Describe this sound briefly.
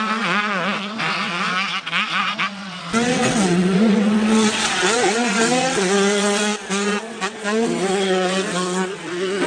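Motocross dirt bike engines revving hard, their pitch swinging up and down quickly as the throttle opens and closes through corners and jumps, over a steadier lower engine note.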